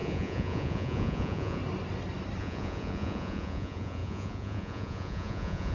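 Steady low rumble and hum of a 55 m superyacht's engines running at low power as it manoeuvres stern-first to dock.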